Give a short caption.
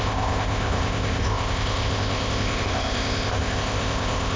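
Chevrolet Silverado's 5.3-litre V8 starting and settling into a steady idle.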